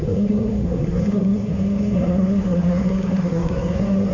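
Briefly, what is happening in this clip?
FPV miniquad's brushless motors and propellers whining.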